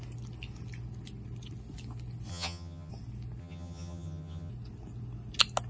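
Chihuahua puppy chewing dry kibble: faint crunching clicks, then a quick run of sharper crunches near the end.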